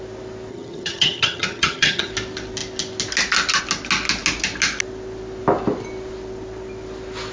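Wooden chopsticks clicking against a glass mixing bowl as beaten egg and dashi stock are stirred, a quick run of light clinks at about four or five a second lasting about four seconds. It stops and is followed by a single knock about five and a half seconds in.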